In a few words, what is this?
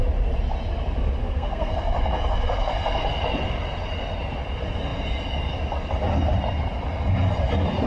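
freight train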